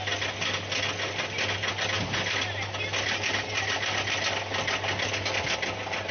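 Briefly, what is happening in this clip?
Roller coaster train climbing the lift hill: the lift chain and anti-rollback ratchet clack in a rapid, uneven run of clicks over a low steady hum.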